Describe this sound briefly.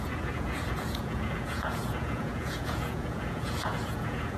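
Knife slicing soft, skin-on peaches on a wooden cutting board.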